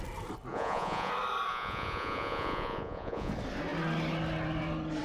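Film dinosaur roars: a long, loud, rasping roar about half a second in, then a lower, steadier roar from about three and a half seconds in. A couple of short thuds come just before the first roar.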